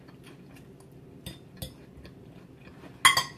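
Eating sounds: a metal fork clicking and scraping on a plate and chewing of salad, many small clicks, with one louder, sharp, briefly ringing sound about three seconds in.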